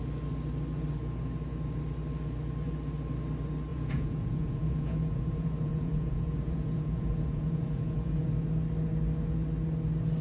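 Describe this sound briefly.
Steady machine hum with several fixed tones over a low rumble, like kitchen equipment running.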